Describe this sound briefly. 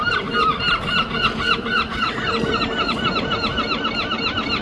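Two herring gulls calling together.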